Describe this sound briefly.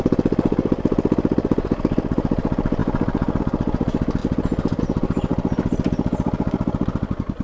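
Motor scooter engine running steadily while being ridden, heard close up from the handlebars.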